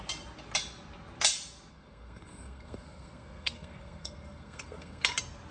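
Metal parts of a patient lift knocking and clinking together as the mast is worked into its base during assembly. The sharp clinks and taps come one at a time, loudest about one and a half seconds in, with a quick double clink near the end.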